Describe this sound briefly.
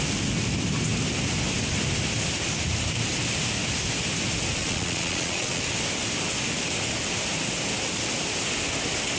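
Heavy rain pouring steadily onto pavement and grass.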